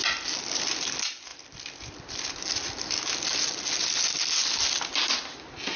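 Clear plastic packaging bag crinkling and crackling as hands open it and pull out the shutter-release cables inside. There are two sharp snaps in the first second or so, and the crinkling quietens shortly before the end.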